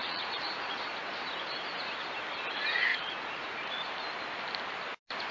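Steady hiss of a trail camera's microphone with faint outdoor ambience and faint bird chirps; a brief, slightly louder sound about three seconds in, and a short dropout near the end.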